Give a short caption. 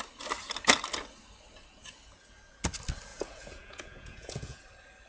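Small plastic toys being handled, with scattered light clicks and knocks.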